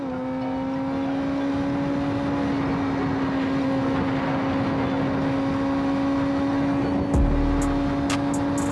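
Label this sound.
motorcycle engine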